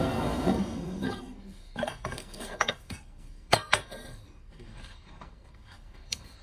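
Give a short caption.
Metal-forming press running with a steady hum while a sheet-metal cup is pressed in its die, with a few sharp metallic clanks.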